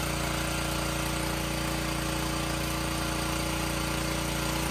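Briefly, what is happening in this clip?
Machinery running steadily with a constant hum.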